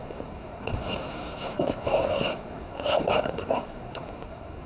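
Close handling noise from the shooter's rifle and scope camera: rustling and scraping with a few small clicks, then one sharp click about four seconds in.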